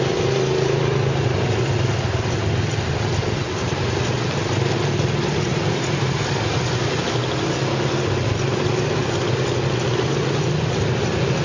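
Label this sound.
motorcycle engine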